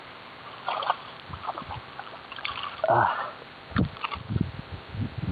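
A few small, scattered water splashes and short knocks from a casting lure landing on a shallow ditch and being worked across the water.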